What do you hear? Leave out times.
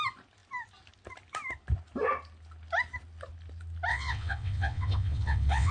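Young puppies whining and yipping in many short, high rising-and-falling cries as they tug at raw meat, with a few sharp knocks.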